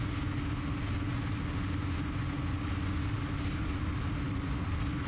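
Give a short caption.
Multirotor drone's brushless motors and propellers running steadily in flight, heard from a camera mounted on the frame.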